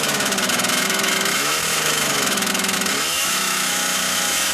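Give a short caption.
Small two-stroke engine running through a home-welded expansion pipe with a wastegate hole, its revs swinging up and down unevenly again and again. It responds and revs only a little as the hole is manipulated, which is really weird behavior.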